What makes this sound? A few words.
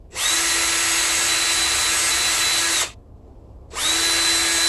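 drill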